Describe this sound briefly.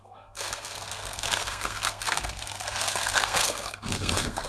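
Crinkly rustling of material being handled, with many small clicks and crackles.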